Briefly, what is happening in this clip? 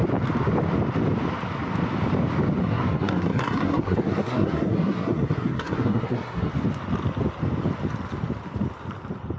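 Wind rushing and buffeting over the microphone of a Vsett 10+ electric scooter ridden at speed.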